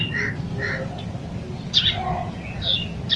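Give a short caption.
House sparrow fledgling chirping: short, high chirps at irregular intervals.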